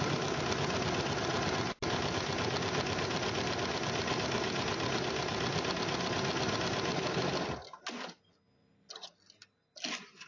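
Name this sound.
embroidery machine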